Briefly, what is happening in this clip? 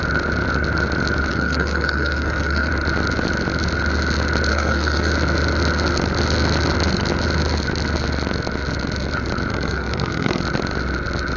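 Yamaha Lagenda 115Z moped's small single-cylinder four-stroke engine running steadily at cruising speed, mixed with a constant rush of wind and road noise over the microphone.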